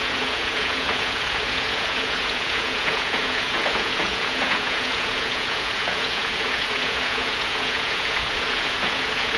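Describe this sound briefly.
Steady rain falling: an even hiss with faint scattered patter, and a faint steady hum underneath.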